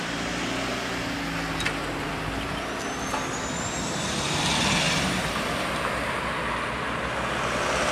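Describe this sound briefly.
Stadler FLIRT electric multiple unit passing the level crossing.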